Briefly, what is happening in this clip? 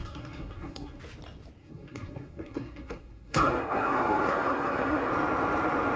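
Metal clicks and knocks of a four-jaw lathe chuck being adjusted with a chuck key.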